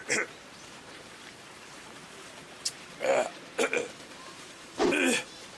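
Short wordless vocal sounds from a voice, in brief bursts: two near the start, a few more around the middle, and a louder, longer one near the end, with a single sharp click about two and a half seconds in.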